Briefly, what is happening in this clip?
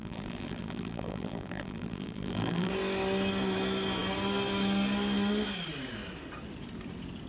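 Two-stroke chainsaw throttled up.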